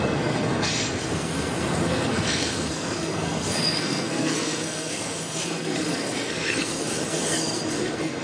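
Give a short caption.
Double-stack container well cars rolling past on a curve: steady loud steel-wheel rumble with clacks over the rail joints and short, high wheel squeals here and there.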